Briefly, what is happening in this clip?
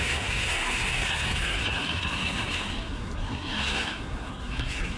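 Axial SCX24 micro crawler's small electric motor and gears whining, with a high whine that wavers in pitch over a steady low hum.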